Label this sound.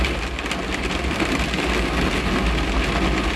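rain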